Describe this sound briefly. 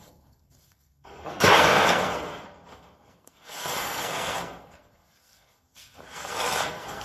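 Corrugated metal roofing sheets being slid and scraped over one another and over the wooden roof frame, rattling as they are shifted into place. The noise comes in several bursts.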